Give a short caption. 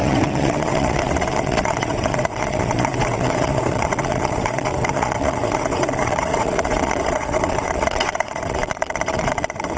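Steady wind rush and road noise on the microphone of a camera mounted on a moving road bike's handlebars.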